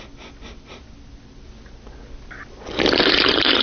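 A person taking a small sip from an aluminium energy drink can: a few faint ticks, then about three seconds in a loud, noisy slurp of drink lasting about a second.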